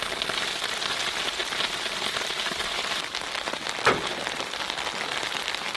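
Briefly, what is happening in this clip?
Rain falling steadily on a surface, with a few louder single drops striking.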